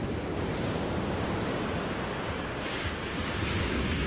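Ocean surf breaking and washing up a sand beach, a steady rush that swells about two and a half seconds in, with wind rumbling on the microphone.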